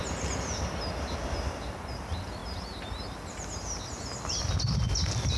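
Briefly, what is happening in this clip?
Small birds chirping in short, high, falling notes over faint outdoor background.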